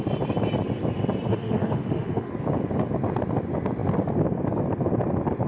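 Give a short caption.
Wind buffeting the microphone over rumbling road noise, heard from a moving open vehicle on a street.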